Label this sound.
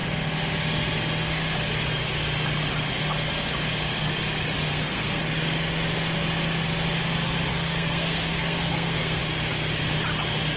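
aircraft engine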